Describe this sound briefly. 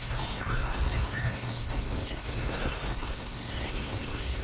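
Forest insects keep up a steady, high-pitched drone, with short bird chirps scattered through it.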